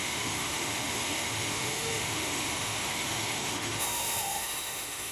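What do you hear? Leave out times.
Sawmill band saw cutting lengthwise through a large trembesi (rain tree) log: a steady, high-pitched hiss of the blade in the hardwood over the running machine.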